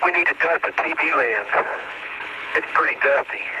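An Apollo astronaut's voice over the mission radio link: thin, narrow-band speech with a hiss beneath it.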